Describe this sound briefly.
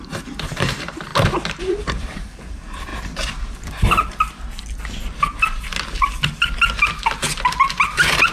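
Maltese puppy whimpering and yipping in repeated short, high-pitched runs, with scattered clicks and knocks on the cardboard box as it tries to climb out.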